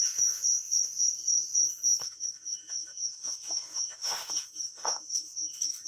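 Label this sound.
cricket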